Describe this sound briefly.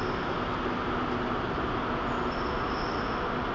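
A departing passenger train's coaches rolling past at low speed, a steady rumble and hum that carries on as the train pulls away.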